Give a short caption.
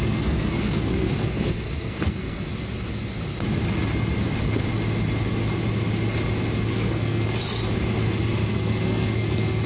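Cabin noise of a Boeing 777-300ER rolling along the runway after touchdown, its GE90 engines' thrust reversers deployed.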